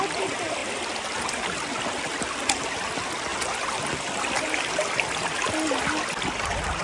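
Shallow river running over rocks and stones, a steady trickling rush, with a single sharp click about two seconds in.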